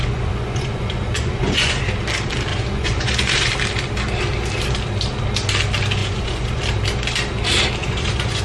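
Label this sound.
plastic sachet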